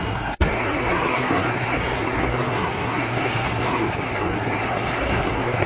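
Steady hiss of a firefighter's hose jet spraying water onto a burnt-out car wreck. It starts after a brief dropout about half a second in, replacing outdoor street noise.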